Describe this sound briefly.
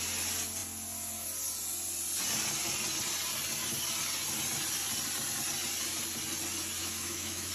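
Drywall hopper gun spraying orange-peel texture mud.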